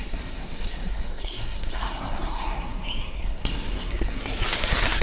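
Wild turkey gobbling, one rattling gobble about two seconds in, with short high chirps from other birds. A brief rush of noise comes near the end.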